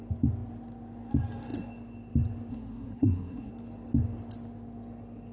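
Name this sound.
knitting needles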